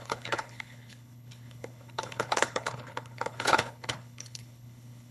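Plastic Crayola Scentsations markers clicking and clattering against one another as a child rummages through a cup of them, in a few short spells of rattling, over a faint steady low hum.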